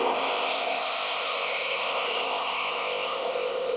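Drag race cars accelerating hard down the strip: a loud engine note over a hissing rush, stepping in pitch a couple of times near the end as the cars shift.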